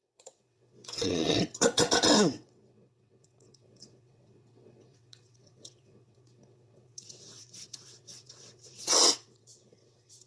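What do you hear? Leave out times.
Phone microphone handled and rubbed while the camera is being set up.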